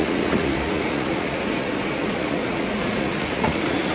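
Steady low hum of running indoor machinery, with a faint tick about half a second in.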